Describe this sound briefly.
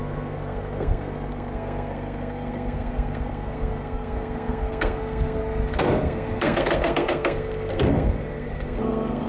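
John Deere 325G compact track loader's diesel engine running steadily.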